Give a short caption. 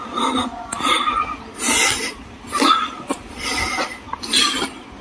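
Domestic ducks making short, raspy quacks at irregular intervals.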